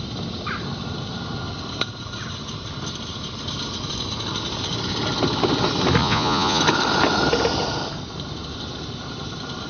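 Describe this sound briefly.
Live-steam model locomotive hissing steam as it runs, the hiss growing louder as it comes closer.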